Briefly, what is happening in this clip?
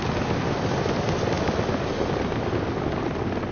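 Space Shuttle launch.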